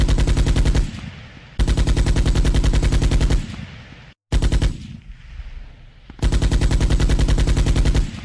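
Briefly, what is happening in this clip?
Kalashnikov assault rifle firing on full automatic: a short burst.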